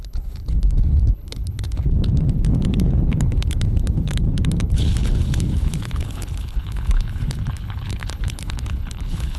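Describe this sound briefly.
Wind rumbling heavily on the microphone over the sizzle of oil deep-frying breaded pike fillets in a pan over a campfire.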